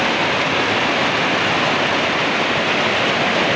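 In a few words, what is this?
rain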